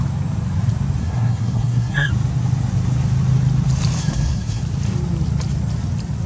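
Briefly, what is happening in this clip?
A steady low rumble, like wind on the microphone.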